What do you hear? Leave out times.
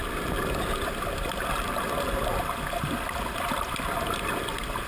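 Underwater ambience picked up by a camera held below the surface: a steady muffled hiss of moving water, with a few faint clicks scattered through it.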